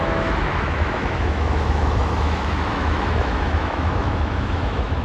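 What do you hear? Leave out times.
Steady rumble of road traffic.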